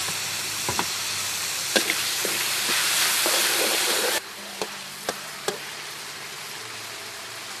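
Chicken pieces sizzling in hot oil in a metal wok, with a metal ladle clicking and scraping against the pan as they are stirred. The sizzle drops abruptly about four seconds in and carries on quieter.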